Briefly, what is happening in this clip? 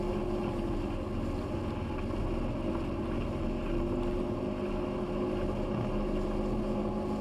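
Evinrude outboard motor running at speed while towing a tube, with wind and water rushing past.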